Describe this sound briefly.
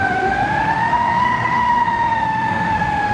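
Fire ladder truck's siren.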